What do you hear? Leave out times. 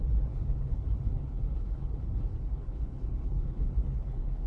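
Steady low rumble of a car driving along freshly laid asphalt, heard from inside the cabin: tyre and road noise with the engine underneath.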